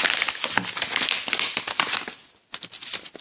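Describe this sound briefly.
Plastic mailing envelope and paper packing being crinkled, crumpled and torn open by hand.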